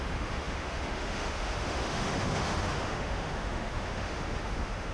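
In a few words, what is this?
sea waves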